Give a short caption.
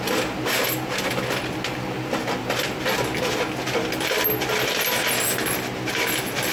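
Small pieces of scrap metal clinking as they are dropped into a hot crucible, in irregular clusters of metallic clinks. Underneath is the steady hum of a propane furnace burner.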